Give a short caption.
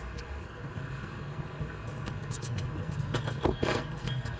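Scattered light clicks and taps of a smartphone being handled and turned over in the hands, with a few sharper clicks, over a faint low hum.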